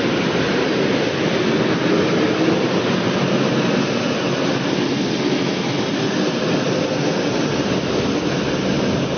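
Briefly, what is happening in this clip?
Stage spark fountains hissing, a steady rushing noise without pauses.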